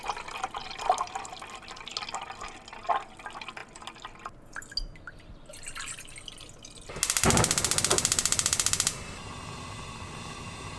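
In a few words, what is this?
water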